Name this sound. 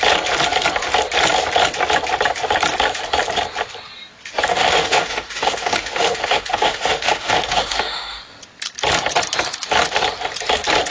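toy robot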